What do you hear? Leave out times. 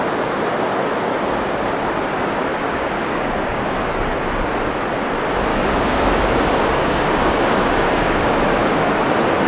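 Ocean surf breaking on a sandy beach.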